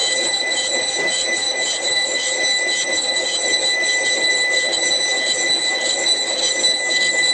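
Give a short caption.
Multi-spindle CNC wood router running, its spindles giving a steady high-pitched whine while the bits carve a solid-wood panel, with a rough cutting noise underneath.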